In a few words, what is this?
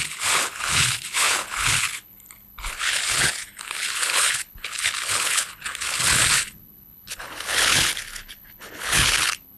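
leather gloves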